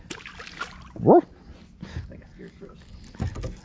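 A man's voice giving a short, quickly rising whoop amid laughter, with a few short knocks near the end from gear being handled on the boat.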